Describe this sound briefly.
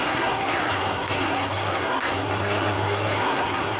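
Nutcracker with shell separator running with a steady low motor hum, under a continuous rattle of cracked nuts and shells.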